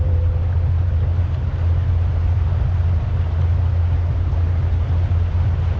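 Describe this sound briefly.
Pontoon boat under way: a steady low rumble from its motor, with wind and water noise over it.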